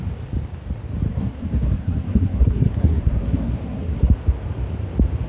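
Wind buffeting a phone's microphone on a rocky, wave-washed shore: irregular low rumbling gusts, with one sharper thump about five seconds in.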